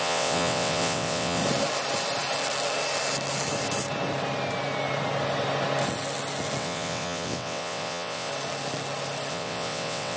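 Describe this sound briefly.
MIG welding with a Miller Multimatic 220 AC/DC running .035 ER70S-6 solid wire: the arc keeps up a steady noise as a bead is laid on steel, with a steady low hum beneath.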